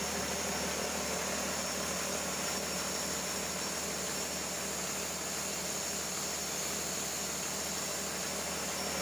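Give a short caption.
2009 Cummins ISB 6.7-litre inline-six turbodiesel running steadily on a test run.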